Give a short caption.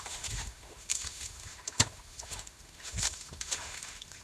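Water lapping against a small outrigger boat's hull, with wind rumbling on the microphone and a few scattered knocks.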